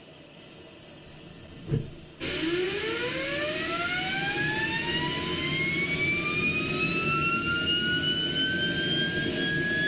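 Homemade turbojet with a centrifugal compressor spooling up: a whine rising steadily in pitch for about nine seconds and slowly levelling off, over a steady loud rushing noise that starts suddenly a little over one and a half seconds in. A single low pop comes just before the rush starts.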